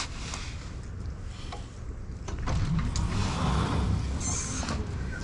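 Automatic sliding glass door opening: a motor hum and rumble that swells about two seconds in and lasts a couple of seconds.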